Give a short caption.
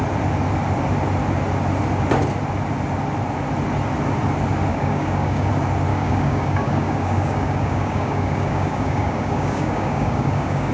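Steady rush of a paint spray booth's ventilation together with the air hiss of a gravity-feed spray gun spraying a car.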